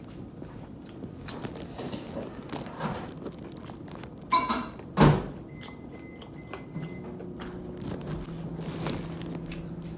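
Seafood being eaten close to the microphone: shells picked apart by hand and chewing, with many small clicks and crunches. Two louder sharp sounds about four and a half seconds in, the second a heavy knock, and a low steady hum sets in about six and a half seconds in.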